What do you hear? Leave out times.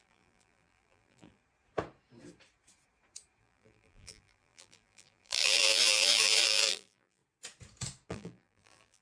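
Lock picks working a euro cylinder lock: faint metal clicks and scrapes from a tension wrench and pick in the keyway.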